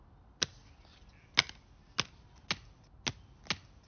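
Trading cards slapped down one at a time onto a wooden table: six short, sharp snaps, about one every half second, coming a little faster toward the end.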